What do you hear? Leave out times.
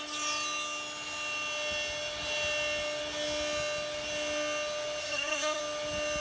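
CNC router carving a relief pattern into a wooden door panel: a steady high spindle whine over the rasp of the bit cutting wood.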